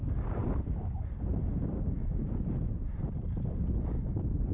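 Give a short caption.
Wind buffeting the microphone on a fast downhill mountain-bike descent, under a constant clatter of knocks and rattles from the Norco Aurum downhill bike and its tyres over rocks and roots.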